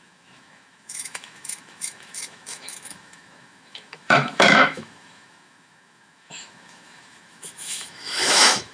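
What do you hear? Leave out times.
White athletic tape being pulled off the roll and torn during a wrist taping.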